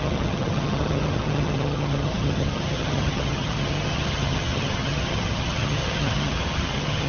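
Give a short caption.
Tännforsen waterfall and the rapids below it: a loud, steady, dense rush of falling water.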